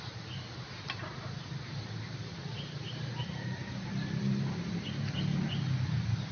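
Outdoor ambience: short high bird chirps, some in quick twos and threes, over a steady high insect drone and a low rumble on the microphone that swells toward the end.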